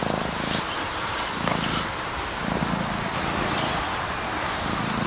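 Long-haired domestic cat purring in slow, low pulses, one every second or so, while it is being brushed.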